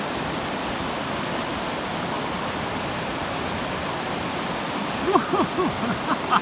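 Steady rush of the Kukkolaforsen rapids on the Torne River, white water pouring over and between boulders. A few short, pitched calls ring out over the water near the end.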